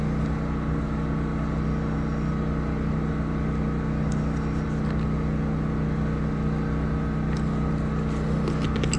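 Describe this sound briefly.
Steady machine hum with several fixed tones, unchanging throughout, and a few faint scattered clicks from small carburetor parts and a screwdriver as the pilot jet is threaded back in.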